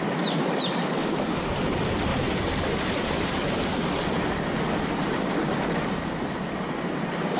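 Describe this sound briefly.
Small waves lapping and washing up onto a sandy beach, rising and easing in slow swells.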